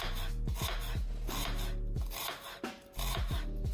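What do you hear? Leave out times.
Chef's knife finely chopping onions on a cutting board.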